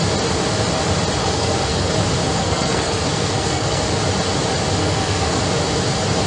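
Steady cabin noise of an Airbus airliner taxiing: an even rumble and hiss from the engines and air conditioning.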